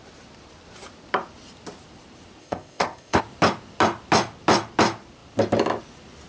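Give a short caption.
Rubber mallet tapping a wooden dovetail joint together, seating the pins into the tails. One knock.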